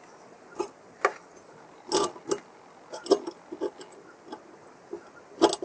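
Irregular light clicks and taps of small hard objects being handled, about a dozen of them. The loudest come near the middle and near the end.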